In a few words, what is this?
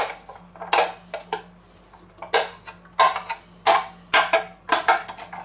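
spoon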